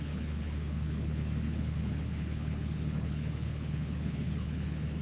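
A steady low hum with a noisy haze over it, unchanging throughout, with a few faint high bird chirps, one a short rising note a little past the middle.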